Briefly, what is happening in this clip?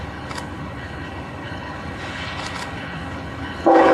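Diesel freight locomotive's air horn sounding three separate blasts as the train approaches, the last the longest, over a rising rumble of the train.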